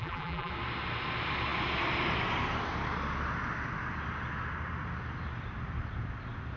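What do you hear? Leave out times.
Outdoor traffic noise.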